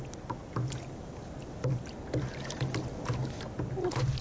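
Water lapping and slapping against a sit-on-top kayak's hull, with scattered light clicks and knocks.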